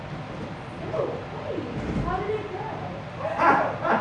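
A person's voice whining and whimpering, sliding up and down in pitch, then a louder burst of voice near the end.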